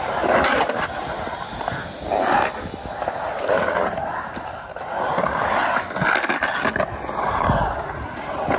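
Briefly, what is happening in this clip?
Skateboard wheels rolling on the concrete of a pool bowl.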